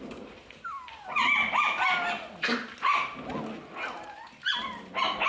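Alaskan Klee Kai puppies yipping and whining: a run of short, high-pitched calls, some gliding in pitch, starting about half a second in.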